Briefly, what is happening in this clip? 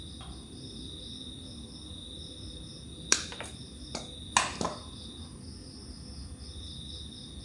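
Insects chirping steadily in a fast pulsing rhythm, with a few sharp clicks from hands working the wires of a motorcycle stator coil.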